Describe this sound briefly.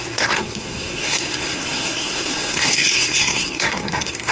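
Pieces of dark brown slab sugar clicking and knocking as they are broken by hand and dropped into a stainless steel saucepan.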